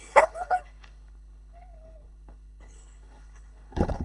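A few short, high-pitched vocal calls in the first second, a faint brief whine about two seconds in, and a sudden thump right at the end.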